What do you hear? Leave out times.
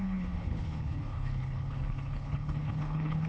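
Onboard motorcycle engine at track speed.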